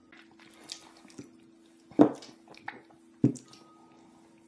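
Small mouth and liquid sounds of a palate-cleansing sip from a glass, then two sharp knocks about a second apart as glasses are set down on the wooden tasting tray. A faint steady hum sits underneath.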